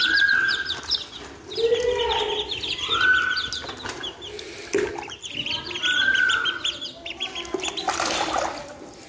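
Baby chicks and ducklings peeping: quick runs of short, high chirps, with a few longer, lower calls in between. A sharp knock sounds about five seconds in, and a brief rush of noise comes near the end.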